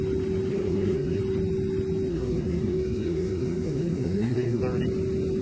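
Steady mechanical hum: one constant mid-pitched tone over a low rumble, unchanging throughout.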